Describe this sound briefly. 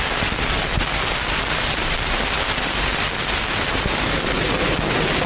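Steady hiss of an old film soundtrack with a few scattered clicks.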